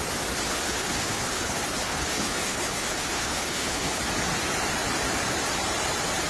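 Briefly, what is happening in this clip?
Steady, unchanging roar of rushing floodwater.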